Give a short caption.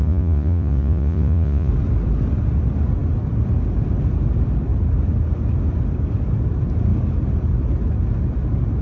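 Steady low rumble of a car driving at road speed, heard from inside the cabin, with no change in pace.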